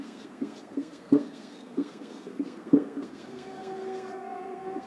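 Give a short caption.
Marker pen writing on a whiteboard: irregular short taps and scratches as the letters go on.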